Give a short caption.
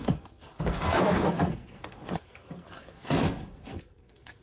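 Plastic storage totes and bags being slid across and set down in a pickup truck bed.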